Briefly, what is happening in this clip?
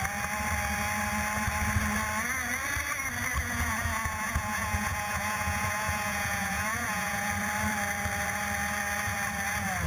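Radio-controlled offshore race boat's CMB 91RS nitro methanol engine running flat out at a high-pitched whine. Its pitch dips and comes back up several times, over the rush of water and spray against the hull.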